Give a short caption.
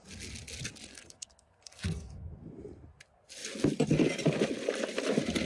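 Crinkling, rustling and tearing of handled material in several short bursts.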